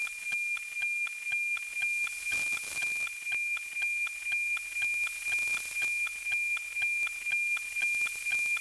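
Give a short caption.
NOAA 19 weather satellite's APT image signal received by an RTL-SDR on 137.1 MHz.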